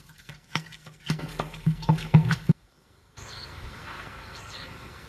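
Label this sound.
grain mash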